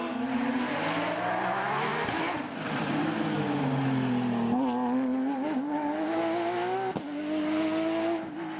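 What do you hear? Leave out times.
Porsche 911 GT3 rally cars' naturally aspirated flat-six engines revving hard as they pass one after another. The pitch climbs through the gears and drops sharply on lift-off and downshifts into the corners.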